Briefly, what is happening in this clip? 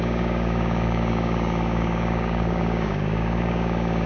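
Three-cylinder Yanmar diesel in a modified Case TF300 mini dozer running steadily.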